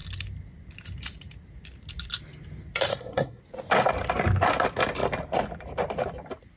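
Small toy cars clicking and clattering against one another as they are rummaged through by hand: scattered sharp clicks at first, turning into a denser clatter about two and a half seconds in, and stopping just before the end.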